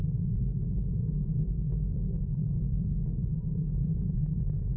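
Wind rumbling over the microphone of a GoPro camera on a moving bicycle: a steady low rumble that does not let up.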